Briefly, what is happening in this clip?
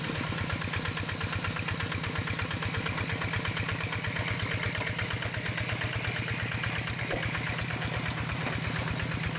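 Single-cylinder Kubota diesel engine of a walking hand tractor running steadily while the tractor works through a flooded rice paddy, with rapid, even firing beats.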